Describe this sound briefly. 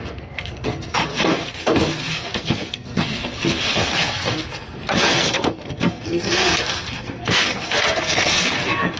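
Thin plastic carrier bag crinkling and rustling while handfuls of pineapple peel are scraped across a table and stuffed into it, with many small clicks and knocks.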